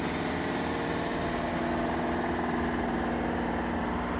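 Mitsubishi Shogun engine idling steadily during a hydrogen carbon clean, with the cleaning machine feeding gas into its intake.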